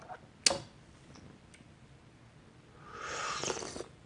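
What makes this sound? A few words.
slurping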